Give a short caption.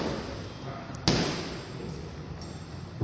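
Boxing gloves striking a hanging heavy bag: four punches, the last two in quick succession, each echoing in a large hall.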